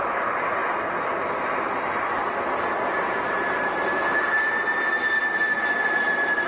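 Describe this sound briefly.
Boeing 747-400's four jet engines on final approach: steady jet noise that grows louder as the airliner nears.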